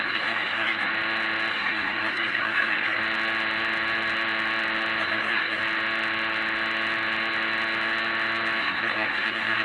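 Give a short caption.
Electric motor and propeller of a HobbyZone Champ RC plane, heard from on board.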